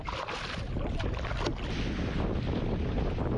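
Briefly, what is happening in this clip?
Wind buffeting the microphone over sea water splashing against the side of a small fishing boat, with a few louder bursts of splashing as a hooked fish churns the surface beside the hull.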